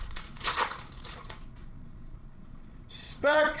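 Hockey card pack wrapper crinkling and tearing in two quick bursts right at the start, then handling goes quiet. Near the end a voice starts calling out the card just pulled.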